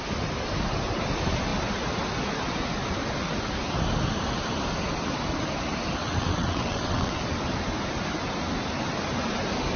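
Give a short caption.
Waterfall rushing: a steady wash of white water pouring down a rocky cascade into a plunge pool.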